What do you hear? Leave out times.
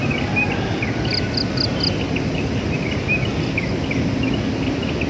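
Birds calling in the trees with an insect chorus.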